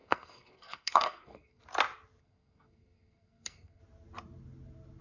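Watch-box packaging being handled: a few short, separate rustles and clicks, the strongest about one and two seconds in.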